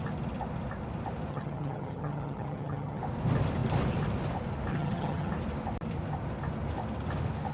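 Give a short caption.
Scania K360IB coach heard from the driver's cab while driving: steady engine and tyre noise with a light regular ticking.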